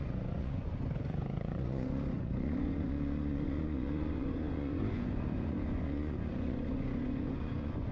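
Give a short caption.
A 450 cc single-cylinder four-stroke dirt bike being ridden.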